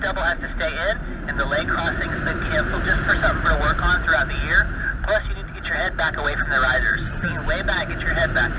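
Wind rushing over the camera microphone of a paraglider in flight, a steady low rumble, with an indistinct radio voice coming through thin and narrow.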